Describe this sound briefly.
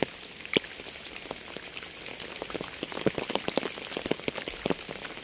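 Steady rain falling, with many separate drops striking close by as sharp little clicks over the hiss of the rainfall.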